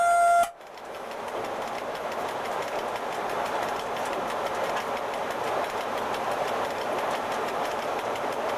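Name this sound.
electric locomotive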